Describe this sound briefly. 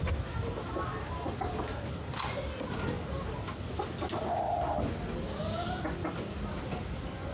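Scissors snipping chili pepper stems, a few sharp clicks.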